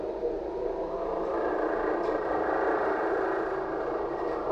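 Cabin noise inside a LiAZ-5280 trolleybus on the move: a steady rumble of running gear and road. A faint higher whine comes in about one and a half seconds in and fades out near the end.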